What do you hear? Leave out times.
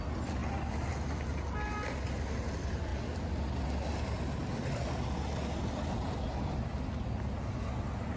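City street traffic: a transit bus's engine running as it pulls away through the intersection, with cars passing, a steady low rumble.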